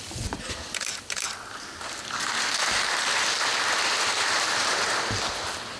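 Camera shutters clicking a few times, then a brief round of audience applause that swells and fades.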